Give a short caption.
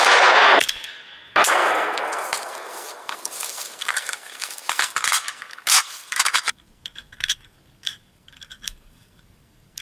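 Arsenal SLR-104FR, a Bulgarian semi-automatic AK-74-pattern rifle in 5.45x39mm, firing a long string of shots. Each crack trails off in echo.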